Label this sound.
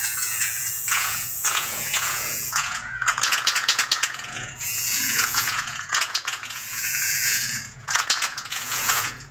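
spray can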